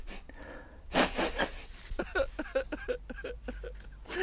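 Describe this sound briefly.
Someone crying.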